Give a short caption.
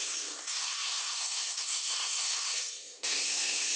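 Corded Makita electric chainsaw running and cutting into solid wood, the motor's steady whine under the chain's rasp. The sound breaks off and restarts abruptly several times.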